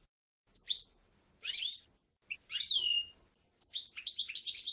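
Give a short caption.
European goldfinch singing.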